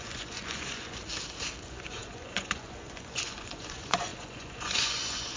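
Crackling and popping from a charcoal-heated fire pot of simmering soup, with irregular small clicks and a louder hiss about five seconds in.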